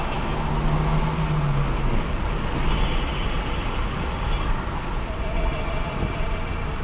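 Rover 25 GTi 1.8 VVC on the move, heard from a phone held out of its window: steady road and tyre noise with wind rushing over the microphone, and the engine's low hum standing out for a second or so near the start.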